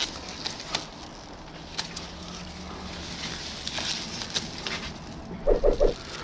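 Scissors snipping through vine stems in short sharp clicks, with leaves rustling as the cut growth is pulled out. Near the end an animal calls three times in quick succession, loud and short, the loudest sound here.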